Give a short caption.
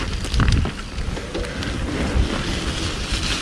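Mountain bike riding along a dirt trail: tyre rumble with the bike rattling and clicking over bumps, and wind buffeting the microphone.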